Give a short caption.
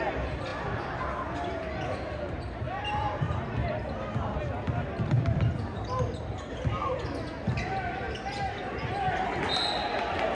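Basketball game in a gymnasium: a ball bouncing on the hardwood court under the chatter and shouting of the crowd in the stands, echoing in the large hall.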